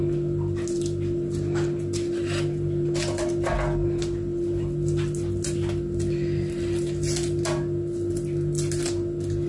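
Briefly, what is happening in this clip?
Roasted garlic cloves being peeled by hand over a foil-lined tray: irregular soft crackles and clicks of papery skin and crinkling foil, over a steady low hum.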